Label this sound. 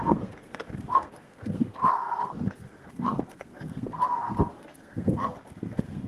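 breathing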